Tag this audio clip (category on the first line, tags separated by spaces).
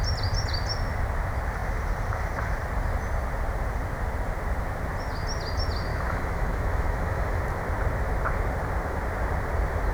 Soundscapes > Nature
field-recording alice-holt-forest phenological-recording meadow